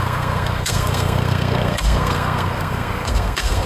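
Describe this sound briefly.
Metal spade blade jabbing and scraping into hard clay full of stones, digging a planting hole.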